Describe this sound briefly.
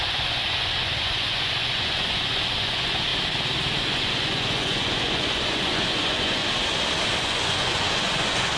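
Airbus A330-300 airliner on final approach with its Rolls-Royce Trent 700 turbofans at approach power.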